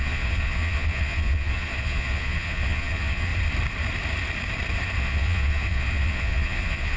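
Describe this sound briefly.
Steady wind rush and low, buffeting rumble on a camera mounted outside a Toyota Tacoma pickup driving a dirt trail, with the truck's running noise underneath.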